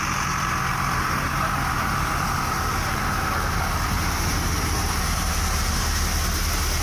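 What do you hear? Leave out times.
Mahindra tractor's diesel engine running steadily, driving a Jangeer mini combine thresher that is threshing grain, with the thresher's steady whirr over the engine.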